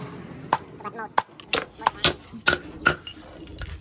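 Hammer striking a red-hot steel knife blade on a steel anvil during forging. There are about eight sharp metallic blows at an uneven pace over the first three seconds, then the hammering stops.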